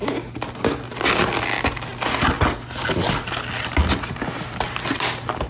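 Packaging being handled as a cardboard box is opened: irregular crinkling and rustling with scattered clicks, and a sharp click about four and a half seconds in.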